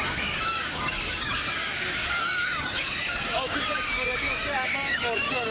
Istanbul, seagulls being fed at sunset
There is probably more people than seagulls in Istanbul. But here we have as many seagulls on one spot that uncountability is probably a good means of measure to define it as a huddle. They are being fed with chicken meat by a man obviously enjoying mastering the flying flock.